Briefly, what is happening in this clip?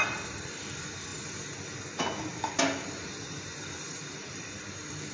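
Sliced red onions tipped from a glass bowl into a pot of oil.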